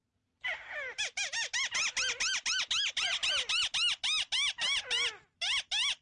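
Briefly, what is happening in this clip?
White-browed crake calling.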